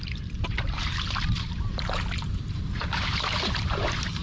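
Shallow muddy water sloshing and splashing irregularly as it is stirred by hand, over a steady low rumble.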